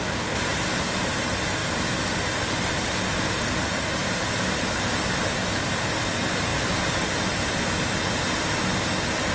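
Early-1980s Hoover Sensotronic System 3 cylinder vacuum cleaner running at full suction: a loud, steady rushing sound with a faint low hum. It is kept on by holding the max button on its remote-control handle, because the handle's switching is faulty.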